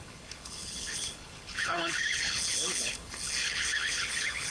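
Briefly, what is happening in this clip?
Shimano Nasci 2500 spinning reel being cranked while a hooked fish is played.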